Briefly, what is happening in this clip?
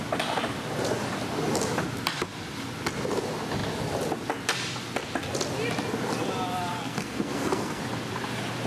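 Skateboard wheels rolling and carving around a bowl, a steady rumble broken by sharp clacks as the trucks and board hit the coping and walls.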